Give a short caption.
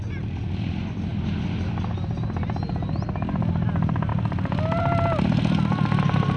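Off-road racing motorcycle engines, heard across several edited shots.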